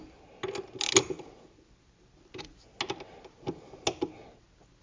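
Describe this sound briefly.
Hand ratchet wrench clicking in several short bursts as it tightens the M8 bolts that clamp the exhaust hanger bracket, a little at a time.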